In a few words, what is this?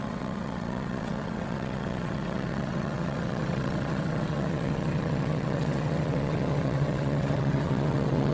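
snowblower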